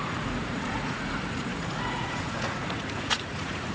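Dry leaf litter rustling and crackling under a young monkey moving and foraging on the forest floor, with one sharp snap about three seconds in.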